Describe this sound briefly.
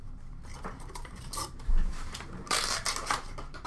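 Hands opening sealed Leaf Ultimate hockey card boxes: cardboard and plastic wrapping tearing and crinkling, with scattered clicks and taps as the boxes and cased cards are handled.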